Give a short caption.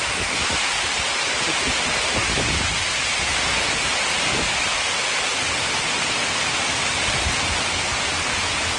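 Heavy rain pouring down steadily, with irregular low gusty rumbles underneath.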